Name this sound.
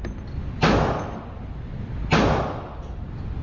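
revolver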